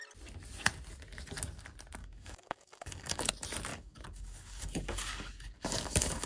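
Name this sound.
paper rustling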